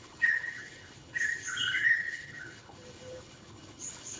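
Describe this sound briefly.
Birds whistling and chirping.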